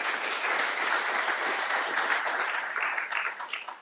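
Audience applauding, thinning out into a few scattered claps near the end.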